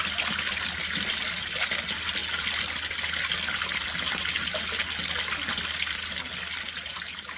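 Water pouring and splashing steadily over the rim of a garden water fountain, easing off a little near the end.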